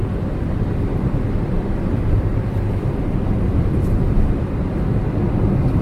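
Steady low hum of a 2019 Ford Ka 1.0 cruising on a highway, heard from inside the cabin: engine and road noise without change or events.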